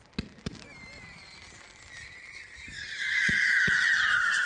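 Fireworks going off: two sharp bangs about half a second in, then a whistling firework's shrill whistle that swells to its loudest from about three seconds in and slowly falls in pitch, with two low thumps beneath it near the end.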